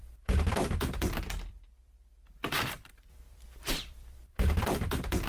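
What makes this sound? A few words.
thrown objects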